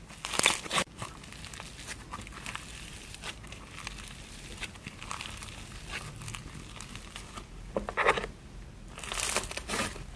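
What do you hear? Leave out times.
Foam-bead slime (floam) being stretched and squeezed by hand, crackling and crunching in short clusters of pops, with quieter squishing in between.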